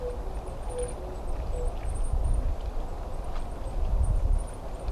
Žirgų g., Utena, Lithuania - Vind and crow
Vind and crow
19 November 2018